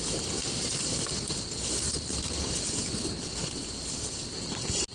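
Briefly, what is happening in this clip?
Water buffalo grazing close up.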